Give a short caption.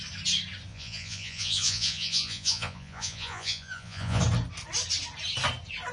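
Pomeranian puppies playing, with scattered short, high-pitched squeaks and yips and occasional light clicks.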